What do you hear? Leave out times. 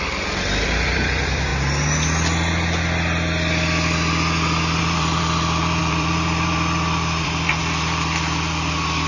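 Diesel dump truck engine idling.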